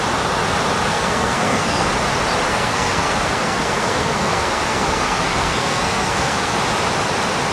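Steady rushing roar of breaking ocean surf.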